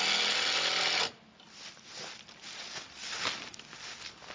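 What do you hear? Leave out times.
Power drill driving a screw into very hard pallet wood.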